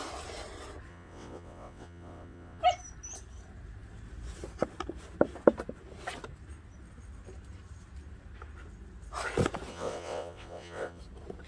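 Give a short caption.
Cardboard boxes rustling and bumping as cats shift about in them, in scattered bursts with a few sharp clicks.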